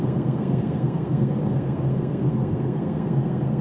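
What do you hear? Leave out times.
Steady road and engine noise of a car driving at town speed, heard inside the cabin: a continuous low rumble of tyres and engine.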